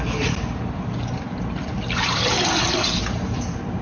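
Kitchen tap running cold water into a bowl of shredded green papaya and carrot in a stainless steel sink, splashing as hands rinse the shreds. The splashing grows louder about two seconds in and eases again.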